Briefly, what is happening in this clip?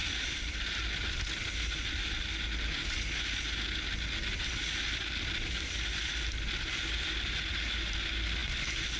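Inflatable boat under way on the sea: a steady rushing hiss of water and wind along the hull over a low rumble, with a few sharp ticks.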